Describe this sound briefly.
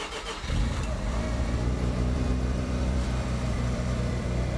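Clicks.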